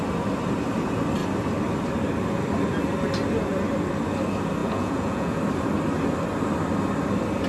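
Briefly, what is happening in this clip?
Steady, even roar of a gas burner under a karahi of deep-frying bedai at a street food stall, with a few faint clicks of utensils.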